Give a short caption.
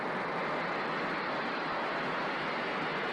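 Mini racing quadcopter's four Emax RS2205 2300kv brushless motors and propellers running in flight, heard from its onboard camera.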